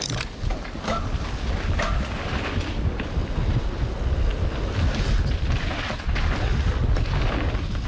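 Mountain bike ridden fast down a dirt forest trail: wind buffets the microphone over a steady low rumble of tyres on dirt, with scattered short clattering knocks from the bike over bumps.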